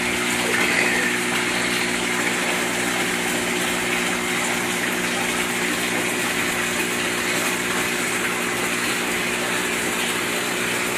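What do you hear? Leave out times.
Steady rush of moving water with a constant low hum from a fish tank's pump, unchanging throughout, with a few faint clicks.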